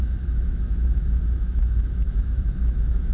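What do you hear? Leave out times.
Steady low rumble inside an automatic car wash bay, without a break or change.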